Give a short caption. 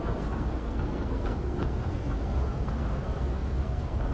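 Ride noise from an electric kick scooter on a paved street: a steady low rumble of wheels and wind on the microphone, with scattered faint light ticks.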